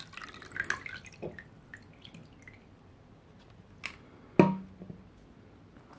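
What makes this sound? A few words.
pouring water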